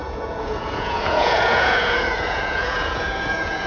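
Trailer sound mix of an approaching starfighter: a steady engine rumble that swells about a second in, with a rising whine on top.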